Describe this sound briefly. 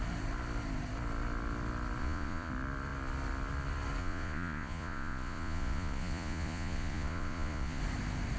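Dirt bike engine running under riding load, its pitch repeatedly rising and falling as the throttle is opened and closed.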